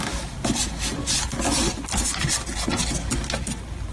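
Thin origami paper rustling and crinkling faintly as it is folded and creased by hand, in irregular soft scratches.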